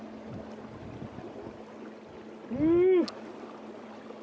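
Water trickling and lapping at a moving boat's hull, with a faint steady hum. About three seconds in comes one short, loud, voice-like call that rises and then falls.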